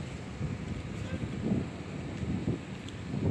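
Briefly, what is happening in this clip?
Wind buffeting the microphone in irregular gusts, with faint, indistinct voices in the background.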